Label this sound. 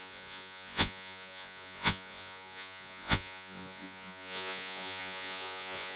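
bamboo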